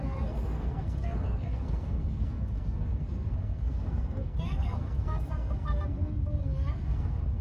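Steady low rumble of a car heard from inside its cabin. A voice speaks softly near the start and again from about four seconds in.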